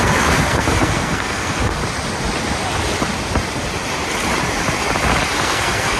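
Choppy sea surf washing and breaking, with wind buffeting the microphone.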